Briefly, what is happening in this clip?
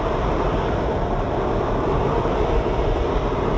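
Steady traffic noise from a multi-lane motorway, the tyres and engines of passing cars blending into one continuous wash without breaks.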